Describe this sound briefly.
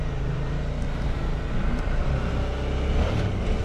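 Suzuki V-Strom motorcycle engine running on the road, its note rising and falling with speed, over steady wind and road noise.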